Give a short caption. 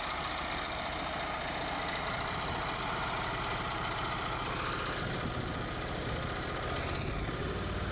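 Vermeer SC372 stump grinder's Vanguard 35 hp V-twin petrol engine running steadily.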